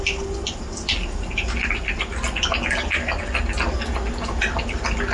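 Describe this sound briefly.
Miniature schnauzer puppies lapping goat's milk from a stainless steel puppy feeding saucer.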